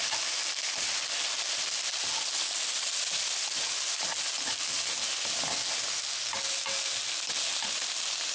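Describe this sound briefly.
Sliced shiitake mushrooms and onions sizzling in a frying pan as they are stir-fried, with a steady frying hiss and the spatula clicking and scraping against the pan now and then.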